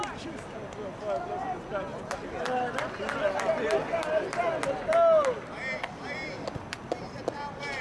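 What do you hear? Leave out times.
Spectators' voices at a youth soccer game: overlapping talk and calls.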